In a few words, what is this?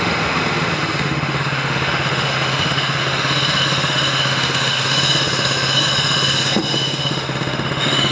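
sawmill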